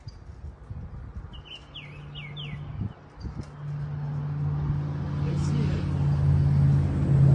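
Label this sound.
motor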